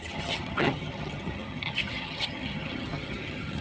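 A car's steady low hum with a loud sharp knock a little under a second in, then two fainter clicks around two seconds in.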